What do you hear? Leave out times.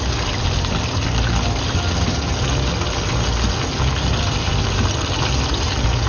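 Chicken karaage pieces deep-frying in a pot of oil: a steady, light sizzle.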